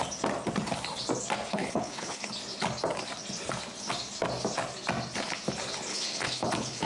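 A hand beating thick ground urad dal batter for medu vada in a bowl, making irregular wet slaps and squelches a few times a second. The batter is being whipped to work air in so that it turns light and fluffy.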